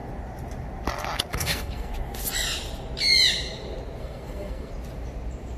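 A parrot squawking: a few harsh calls, the loudest a short screech about three seconds in.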